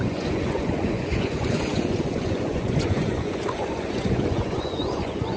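Steady wind buffeting the microphone over small waves lapping at the water's edge; the RC boat's motor does not stand out from it. A few faint high wavering chirps come in about three and a half seconds in.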